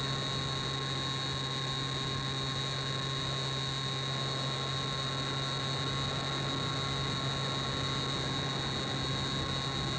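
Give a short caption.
Electric motor and propeller of a Bixler 3 RC plane running steadily in flight: a constant high whine over rushing air, heard from a camera mounted on the plane.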